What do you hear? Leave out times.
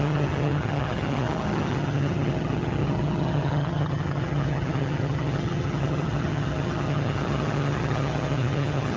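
Road traffic passing close by: the diesel engines of fuel tanker trucks running as they go past, mixed with motorcycles.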